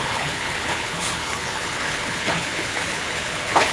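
Steady low mechanical rumble with hiss, and a single sharp click near the end.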